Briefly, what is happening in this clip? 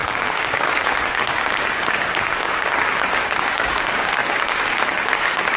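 Audience applauding: dense, steady clapping from a large crowd in a hall.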